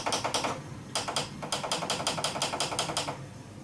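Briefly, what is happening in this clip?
Ninja Foodi pressure cooker's controls clicking as the cooking time is set.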